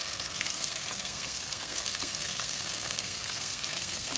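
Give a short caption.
Battered squid rings deep-frying in hot oil in a wide metal wok.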